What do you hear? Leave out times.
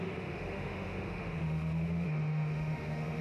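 Caterpillar 777 off-highway haul truck's diesel engine running under way, heard from inside the cab as a steady drone.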